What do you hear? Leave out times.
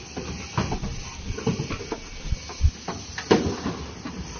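Automatic N95 cup mask machine running.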